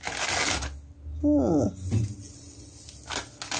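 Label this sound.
plastic packaging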